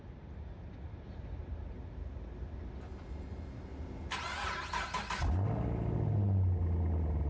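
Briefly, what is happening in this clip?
Cold start of a 2012 Chevrolet Camaro's 6.2-litre V8, heard at the exhaust from under the car.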